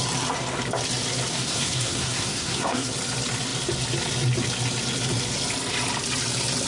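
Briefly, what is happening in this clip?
Top-loading washing machine running with its tub full of water: steady water sloshing and running over a pulsing motor hum, with a few sharp clicks or knocks. The owner takes the noise for a sign that the machine is broken.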